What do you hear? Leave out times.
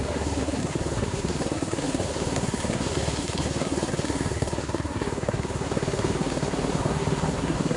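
Predator 224 single-cylinder engine running steadily at idle.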